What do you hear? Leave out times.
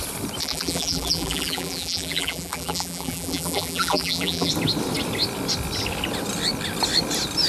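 A flock of helmeted guineafowl calling.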